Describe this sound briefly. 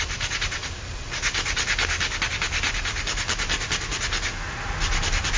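A thin sapphire nail file rasping on a dog's claws, in runs of quick back-and-forth strokes with short pauses between them.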